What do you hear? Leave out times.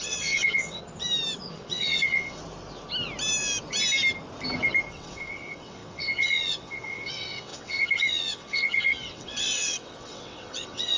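Birds chirping and singing in many short, quick calls repeated throughout, with a fainter steady background hiss.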